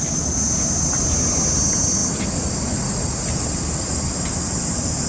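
Insects singing steadily in a high continuous chorus, with one thin high tone in it that drops out about two seconds in. Faint light ticks come about once a second underneath.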